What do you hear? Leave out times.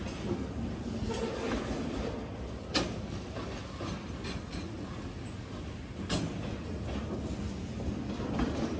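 Freight train of double-stack container well cars rolling past close by: a steady, loud rumble of steel wheels on rail, with a sharp click now and then.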